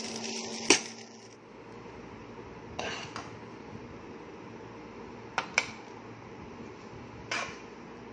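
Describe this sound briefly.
Steel spoon clinking and scraping against a coated kadai while poha is stirred, with sharp clicks scattered over a steady hiss and hum.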